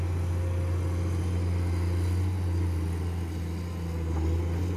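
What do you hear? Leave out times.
Komatsu PC210 hydraulic excavator's diesel engine running steadily under load while digging, its note dipping and rising as the work changes.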